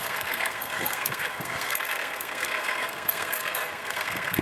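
Bicycle rolling along a paved path: a steady riding noise with scattered light metallic clinks and jingles.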